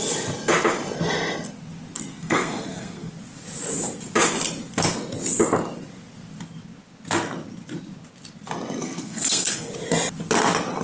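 Tablet circuit board and parts being handled on a workbench: irregular clicks, taps and rubbing, with the loudest knocks clustered near the end.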